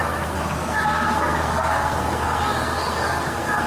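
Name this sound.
hounds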